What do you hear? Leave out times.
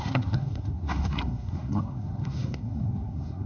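Scattered light clicks and taps of a spoon and bowls being handled, over a steady low rumble.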